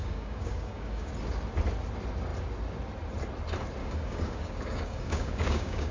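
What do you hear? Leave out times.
Cabin noise inside a moving Scania N250UD double-decker bus: a steady low engine drone and road noise.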